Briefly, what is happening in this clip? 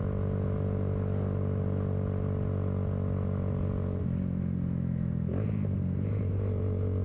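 A 2017 Kawasaki Z125's 125 cc single-cylinder four-stroke engine running steadily.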